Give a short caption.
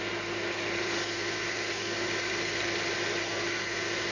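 Heavy-equipment engine running steadily at a constant note.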